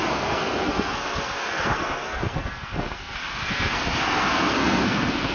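Sea waves breaking and washing up a pebble beach, the surf swelling twice, with wind buffeting the microphone.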